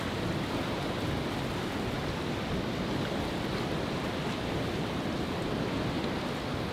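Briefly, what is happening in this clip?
Steady rush of rough, breaking surf and wind.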